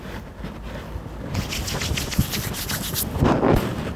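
Palms rubbing together to spread a few drops of hair oil: a soft rubbing hiss that begins about one and a half seconds in, with two louder strokes near the end.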